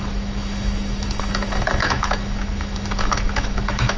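Typing on a computer keyboard: irregular keystroke clicks that start about a second in.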